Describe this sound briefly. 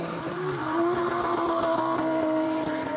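Mercedes-Benz E55 AMG V8 with a Magnaflow exhaust, revved repeatedly at the tailpipe, each rev falling back.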